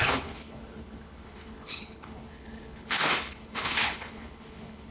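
Metal frame parts of a kitchen storage cart knocking and clanking as they are handled during assembly: a knock near the start, a lighter clank with a brief metallic ring about two seconds in, and two louder knocks between three and four seconds in.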